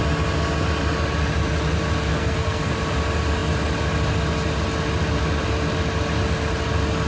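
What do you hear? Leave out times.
Steady low rumble of a Boeing 777-300 jet airliner's engines as it flies high overhead.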